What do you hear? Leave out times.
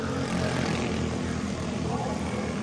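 A pack of Senior Honda quarter midget race cars running their small single-cylinder engines at racing speed around a short oval.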